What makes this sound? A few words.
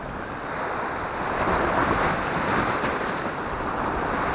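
ocean waves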